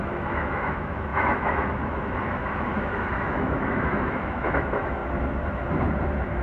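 Keio 5000 series electric train running at speed, heard from inside the car: a steady rumble of wheels on rail, with brief louder clatters about a second in and again about four and a half seconds in.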